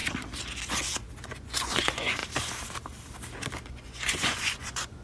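Paper pages of a small printed booklet being turned and flicked through by hand: a string of soft, irregular paper rustles and flicks.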